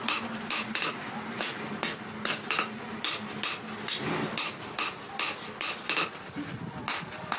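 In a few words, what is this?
hammer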